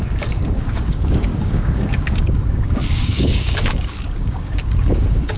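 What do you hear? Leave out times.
Wind buffeting the microphone on an outrigger boat at sea, a steady heavy rumble, with water against the hull and scattered short knocks.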